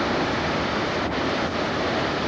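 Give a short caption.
Steady rush of a river in flood: fast, muddy high water pouring past bridge piers and churning against a pile of debris.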